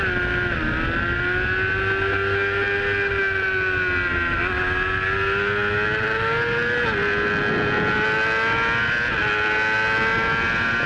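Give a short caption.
Honda supersport motorcycle's inline-four engine on a race track.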